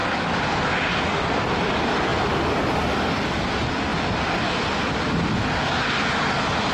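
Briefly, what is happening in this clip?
Jet engines of an Airbus A330-343 airliner, Rolls-Royce Trent 700 turbofans, running with a steady rush as the aircraft taxis and turns on the runway.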